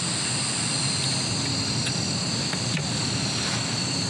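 Crickets singing steadily in high, continuous trills over an even background hiss, with a few faint clicks and a sharper click about two and a half seconds in.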